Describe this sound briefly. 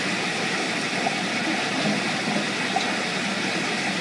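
Steady background hiss and hum with a faint high tone, unchanging throughout, with no distinct events.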